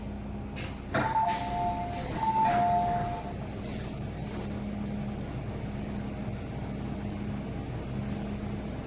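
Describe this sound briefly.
Inside an MTR M-train car as it slows to a stop: a steady hum with low running rumble that fades, a few sharp clicks and hisses.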